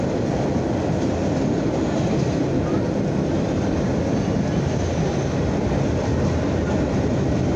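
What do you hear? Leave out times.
Vintage R33/R38 New York City subway cars running at speed, heard from inside the car: a steady, loud noise of wheels on the rails and the moving car.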